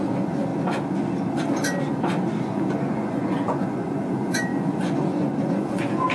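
Steady running noise inside the driver's cab of a London Underground S Stock train moving along the track, with scattered light clicks and rattles.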